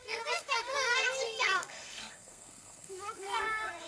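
Young girls' voices, high-pitched, talking or calling out excitedly for about a second and a half near the start, then a shorter bit of voice near the end.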